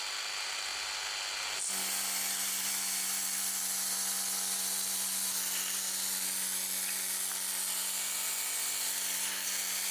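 WORX Hydroshot Nitro cordless pressure washer running at its high-pressure 56-bar setting: a steady electric motor-and-pump hum with a high hiss of water spraying from a water broom onto concrete. The hum comes in about one and a half seconds in.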